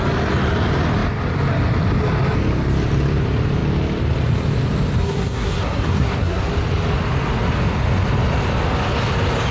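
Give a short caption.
Steady road traffic: motorcycle and scooter engines and cars passing continuously, a dense low engine noise that never lets up.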